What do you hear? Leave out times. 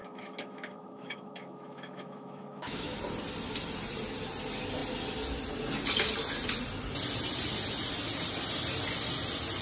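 Scattered clicks and knocks as a VIGO shower panel and its hose are handled.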